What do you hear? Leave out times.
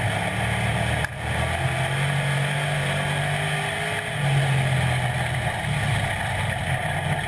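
Street stock race car's engine at racing speed, heard from inside the cockpit, with tyre and wind noise.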